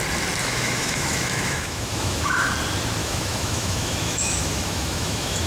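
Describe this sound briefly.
Spring woodland ambience with birds: a run of sharp chips early on.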